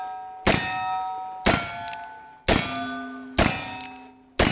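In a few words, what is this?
revolver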